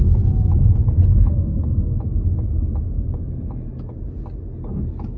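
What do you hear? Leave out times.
Low road rumble inside a moving car's cabin.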